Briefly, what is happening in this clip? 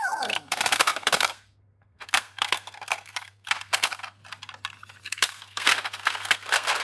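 Small clear plastic cases clattering and rattling against one another as a hand digs through a basket full of them, in long runs of rapid clicks.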